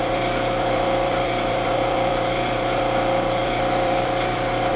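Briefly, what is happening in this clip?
Metal lathe running with a steady whine while it machines out the inside of a piece of tubing.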